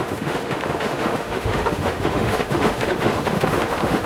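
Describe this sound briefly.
Many people hopping and shuffling along together on gravel: a dense, steady crunch of footsteps on loose stones.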